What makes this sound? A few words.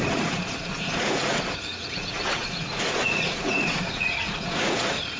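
ambience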